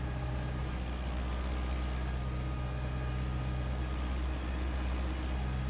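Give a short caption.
Ursus tractor's diesel engine running steadily under load while pulling a seedbed cultivator across the field, heard from inside the cab.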